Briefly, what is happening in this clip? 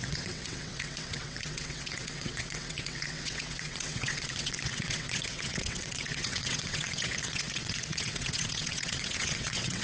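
A choir imitating a rainstorm with their hands: a dense patter of many finger snaps and hand sounds that builds steadily from faint to loud, like rain gathering strength.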